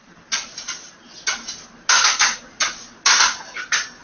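Pizza dough being stretched and handled on a kitchen counter: a run of short, irregular soft knocks and brushing sounds, the loudest about two and three seconds in.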